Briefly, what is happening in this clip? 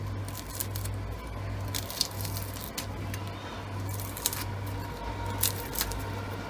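Charred, papery skin of fire-roasted eggplants being peeled off by hand: scattered small crackles and tearing sounds.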